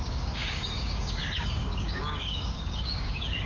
Soundscapes > Nature
A recording at RSPB Sandwell Valley, Birmingham. Morning.
ambience, birds, field, recording, rspb